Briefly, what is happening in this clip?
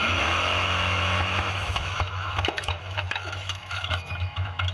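Formula Offroad buggy's engine revving up and down, heard from inside the cockpit.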